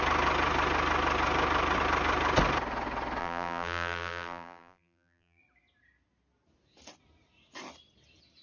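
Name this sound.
tractor engine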